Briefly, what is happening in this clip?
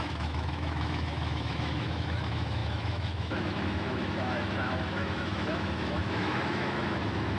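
Drag-racing cars' engines running hard at the starting line.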